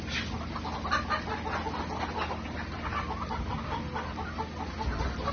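A crowd of Dekalb Brown laying hens packed in wire crates, clucking over one another in many short, overlapping calls.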